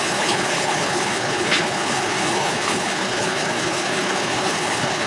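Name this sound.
cooking pot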